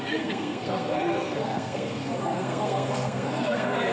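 Indistinct voices of several people talking in the background, over a steady low hum.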